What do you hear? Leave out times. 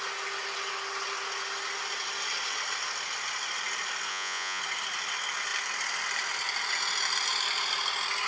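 OO gauge model trains running on the layout's track, wheels rattling over the rails with a steady hum underneath.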